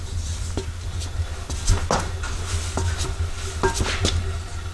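A few light metallic clinks and knocks, some ringing briefly, as metal machine parts are handled, over a low steady hum; the loudest knock comes a little before the middle.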